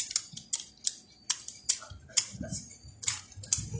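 Sharp, irregular metallic clicks and taps, about three a second, as a screwdriver works at the Honda Wave 125's cylinder block and the block is loosened from the crankcase studs.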